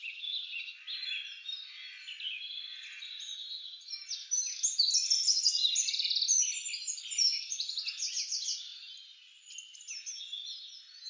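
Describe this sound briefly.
Many small songbirds singing at once, a dense chorus of high chirps and rapid trills that swells and eases several times.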